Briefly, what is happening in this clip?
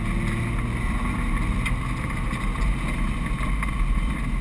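Autocross car's engine heard from on board.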